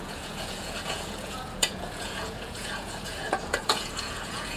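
Metal ladle stirring thick onion masala frying in oil in a stainless-steel pressure cooker: a faint sizzle, with a few light clinks of the ladle against the pot about two seconds in and again near four seconds.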